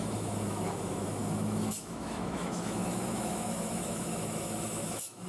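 Diesel engine of a heavy Hino truck running, a steady low drone, with a brief drop about one and a half seconds in and another near the end.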